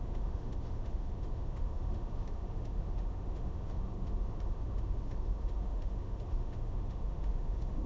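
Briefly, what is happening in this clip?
Low, steady rumble of a car's engine and surrounding traffic heard from inside the cabin as the car stands in slow traffic.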